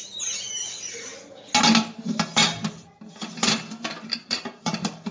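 Aluminium pressure cooker lid being handled and fitted onto the cooker: a short scrape, then a run of sharp metal clanks and clicks from about one and a half seconds in.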